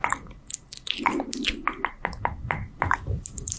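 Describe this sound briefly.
ASMR mouth sounds made right at the microphone: a rapid run of wet clicks and pops of the tongue and lips, with soft breathy sounds in between.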